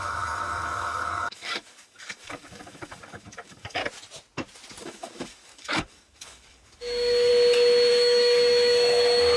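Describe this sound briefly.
Small handling knocks.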